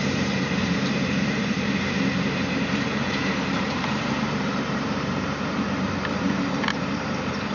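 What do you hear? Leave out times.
TYM T264 compact tractor's diesel engine running steadily at about 2,800 rpm, turning the PTO at 540 to drive a 5-foot Phoenix finish mower cutting grass.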